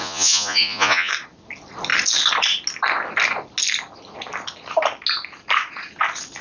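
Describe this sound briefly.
Close-miked eating of prawn dumplings in chilli oil: soft, wet bites, chewing and lip smacks, with many short sticky clicks.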